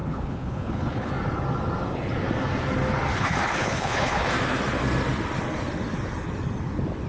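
A car passing on the road alongside, its tyre and engine noise swelling to a peak about halfway through and then fading away.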